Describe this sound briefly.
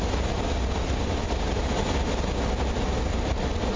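Steady drone of a small single-engine propeller airplane's piston engine and propeller in flight, heard from inside the cabin.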